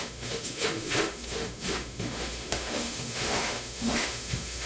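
Red silicone spatula scraping and stirring a thick paste of oil and seasoning in a large aluminium pot, in a quick series of short strokes, a few a second.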